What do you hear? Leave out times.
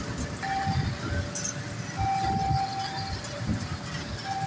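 Railway level-crossing warning alarm sounding, alternating between a higher and a lower tone, over the engine hum of motorcycles and cars in traffic.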